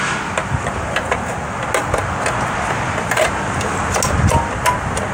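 Hard plastic clicks and knocks from a Farberware electric griddle's grease catcher being handled and fitted against the griddle body: about five sharp clicks, scattered, the last three close together near the end.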